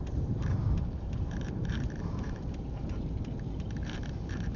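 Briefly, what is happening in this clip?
Heavy wind rumble buffeting the microphone at sea, with scattered light clicks and rattles through it.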